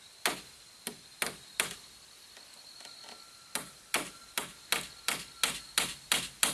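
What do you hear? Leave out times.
Hammer nailing a wooden frame together. A few spaced taps come first.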